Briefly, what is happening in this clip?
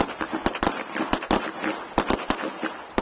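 Several semi-automatic pistols firing at once.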